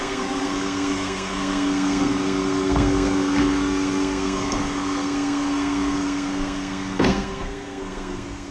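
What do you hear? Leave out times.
Milking machine vacuum system running steadily, a hiss with a low hum, with a few knocks of the milking equipment being handled.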